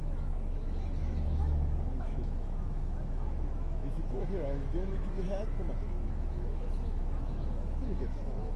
Peachtree Dunwoody Rd, Atlanta, GA, USA - Little Nancy Creek Park
In front of the Little Nancy Creek Park play area. The parking lot is behind the recorder and children are heard playing at the playground. A louder group of children is heard along the park path to the left and in front of the recorder. Adults are heard talking amongst themselves. Leaves blow across the ground in the wind. Minor EQ was used to cut out a little bit of the traffic rumble.
[Tascam Dr-100mkiii & Primo Em272 omni mics]
Georgia, United States, 21 February 2021